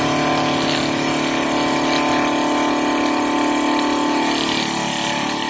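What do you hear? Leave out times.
CNC wood lathe running, its motor-driven abrasive brush wheel spinning against a turned wooden spindle: a steady motor hum under a whirring, sanding hiss.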